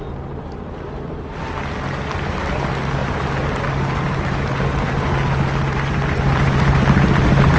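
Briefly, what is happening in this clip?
Large outdoor crowd applauding.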